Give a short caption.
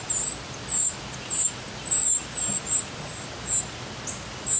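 Northern cardinal nestlings begging for food: rapid, very high-pitched peeps in irregular runs.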